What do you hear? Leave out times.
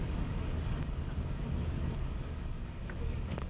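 Vehicle cruising at highway speed: steady low rumble of engine and tyre noise.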